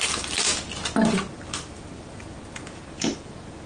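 Packaging crinkling and tearing in quick rustles as a liquid eyeshadow tube is unwrapped, then a single sharp click about three seconds in as the tube is opened and its applicator wand pulled out.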